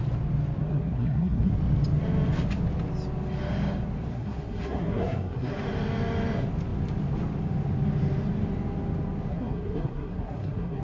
Silodam, Amsterdam, Nederland - Wasted Sound Ferry
Wasted GTA
‘‘And because the character is always middle aged, it’s referring to the life that could have been and now stops to exist. So, it doesn’t necessary reflect on the life that existed but to the life that could have existed but now will never exist.’’
Noord-Holland, Nederland, 6 November, 12:36